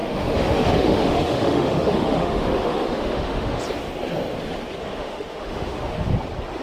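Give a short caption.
Waves washing in.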